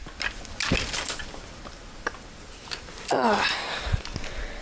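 Scattered clicks and knocks of an airsoft AK-74 rifle being handled, with a brief voice sound a little after three seconds in.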